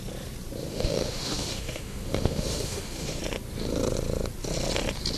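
A domestic cat purring: a continuous low rumble that swells and eases in level every second or so.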